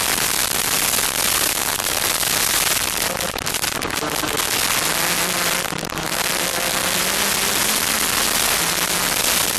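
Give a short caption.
Yamaha side-by-side's engine at racing speed on dirt, heard from the cockpit under a loud rushing noise of wind and gravel; the engine pitch rises and falls with the throttle, dropping briefly a few times as the driver lifts for corners.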